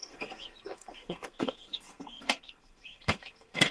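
Chickens clucking, with a few short calls early on. About halfway through come several sharp knocks and clinks of a metal pot and kettle being handled on a clay stove, the loudest near the end.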